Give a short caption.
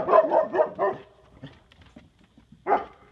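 Great Pyrenees livestock guardian dogs barking.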